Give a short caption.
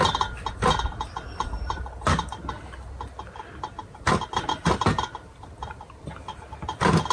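Knocks and light taps from handling food and a jar on a folding camp table.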